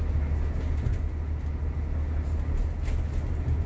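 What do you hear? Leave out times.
Alexander Dennis Enviro400 MMC double-decker bus driving at speed, heard from inside the upper deck: a steady, loud low rumble of engine and road noise.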